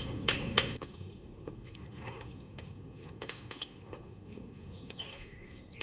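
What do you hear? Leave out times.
Metal spoon scraping and clinking irregularly against a ceramic bowl while tossing chopped steamed termite mushrooms with their seasoning.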